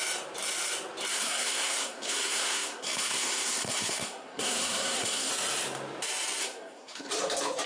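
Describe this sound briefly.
Metalworking on a steel frame: scraping and rubbing from hand work.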